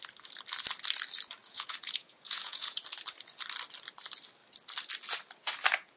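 A small blind-bag wrapper crinkling and crackling in hand as it is worked open, coming in several bursts with short pauses between them.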